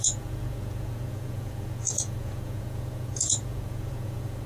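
Computer mouse buttons clicking: three quick pairs of clicks, a second or so apart, over a faint low hum.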